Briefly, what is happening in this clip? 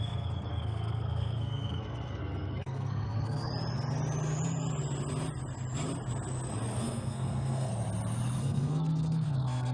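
Tank engines running as tanks drive past.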